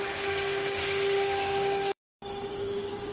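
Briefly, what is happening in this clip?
CNC router's high-speed spindle whining at one steady pitch over a hiss of the cutter machining metal.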